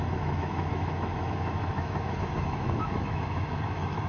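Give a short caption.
Heavy earthmoving machinery running steadily with a low engine drone.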